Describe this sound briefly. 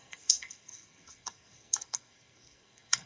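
Small plastic-and-metal clicks and taps as 1/24 scale model kit parts are handled: plastic wheels, a thin metal axle and the plastic chassis.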